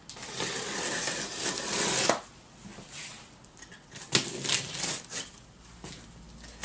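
A large cardboard shipping box being cut open with a utility knife: a long scraping rasp as the blade runs along the packing tape, then a few clicks and rustles of cardboard.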